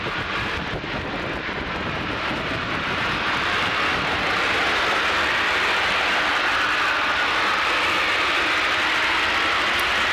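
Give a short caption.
Natural gas compressor station blowdown: high-pressure gas venting to the open air from a stack, a loud, steady rushing hiss like a jet engine.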